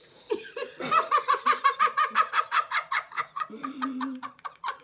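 A person laughing hard: a fast, high-pitched run of 'ha' pulses, about six a second, starting about a second in and tailing off after a couple of seconds.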